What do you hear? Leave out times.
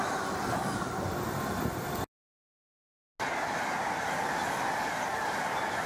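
Container wagons of an intermodal freight train rolling past close by: a steady noise of steel wheels running on the rails.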